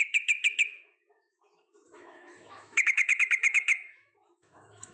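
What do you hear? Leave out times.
Yellow-vented bulbul (trucukan) calling in two bursts of rapid chattering notes.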